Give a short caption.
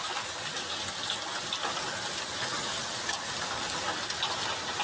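Hailstorm: a dense, steady clatter of countless wind-driven hailstones striking the ground, plants and an above-ground pool.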